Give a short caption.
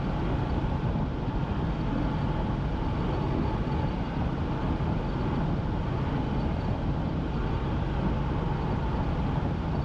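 Helicopter in flight: steady engine and rotor noise with faint steady tones in it, unchanging throughout.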